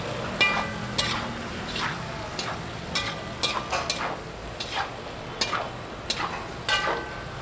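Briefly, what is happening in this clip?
Steel spatula clinking and scraping against a large metal kadai as diced vegetables are tossed with green masala.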